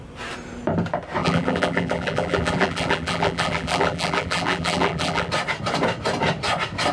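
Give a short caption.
Hand plane taking rapid, repeated strokes across the edge of a cherry board, a rasping shave of wood on each pass.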